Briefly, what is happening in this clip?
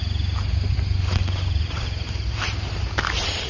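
Footsteps on a gravel and dirt road shoulder, with scattered irregular crunches and rustles over a steady low hum.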